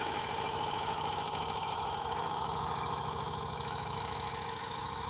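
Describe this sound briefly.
Bowman M122 twin-cylinder model steam engine running fast on compressed air: a rapid, even beat of exhausts with a steady hiss of air.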